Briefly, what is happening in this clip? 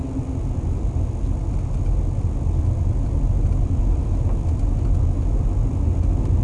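Mercedes-Benz car's engine and tyre noise heard from inside the cabin: a steady low rumble.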